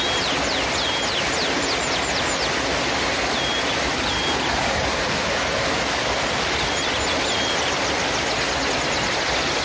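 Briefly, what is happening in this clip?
Shallow river rushing steadily over boulders and small cascades.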